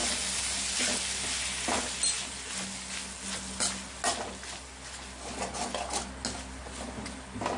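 Chopped tomatoes and onions sizzling in oil in a metal kadai while a steel ladle stirs them, scraping and knocking against the pan several times. This is the stage of sautéing freshly added tomatoes until they soften.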